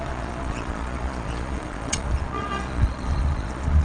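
A stainless steel serving spoon scoops stew from a Saladmaster stainless steel skillet, with one sharp clink about two seconds in, over a steady low rumble. A brief high tone, like a distant horn toot, sounds about two and a half seconds in.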